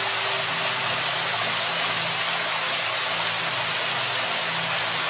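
Waterfall rushing in a steady, even roar of falling water, with a low hum of held tones underneath.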